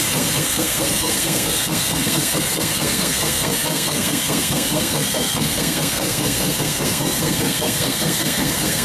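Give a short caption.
Steam trains running side by side, one of them the 1863 Furness Railway No. 20: a steady hiss of steam over the rapid clatter of wheels on the rails, heard from aboard one of the trains.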